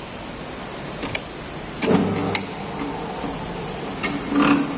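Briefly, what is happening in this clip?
Clicks and clunks from handling a Kent USA metal lathe's controls over steady heavy-rain noise, with two brief hums of the motor.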